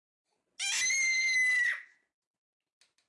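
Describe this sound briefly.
Baby screeching: two loud, very high-pitched squeals.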